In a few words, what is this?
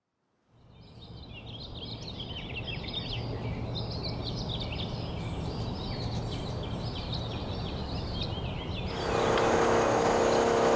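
birds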